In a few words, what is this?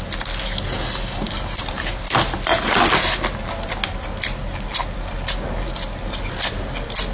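fried food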